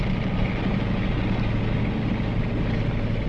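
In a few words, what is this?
tank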